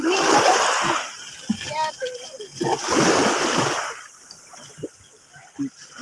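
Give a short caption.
Water splashing as a fishing net is hauled up out of the water beside a boat.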